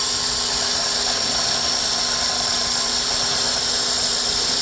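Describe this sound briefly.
Electric hand blender with a whisk attachment running steadily, whisking pancake batter in a plastic bowl: a constant motor whine that holds one pitch throughout.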